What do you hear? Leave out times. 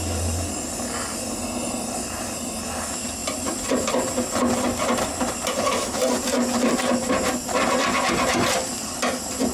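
Handheld rotary power tool running against the underseal inside a car's steel wheel arch, with a steady motor hum and rasping, scratching contact.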